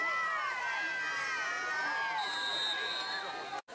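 Sideline spectators shouting and cheering, many voices overlapping with long drawn-out yells, and a shrill whistle, likely the referee's, held for about a second past the middle. The sound drops out for an instant just before the end.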